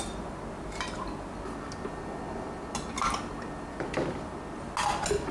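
A few light, sharp clinks of glassware and bar tools, irregularly spaced, with a quick cluster near the end.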